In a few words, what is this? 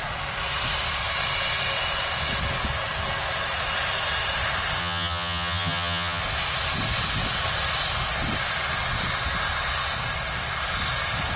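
jet engine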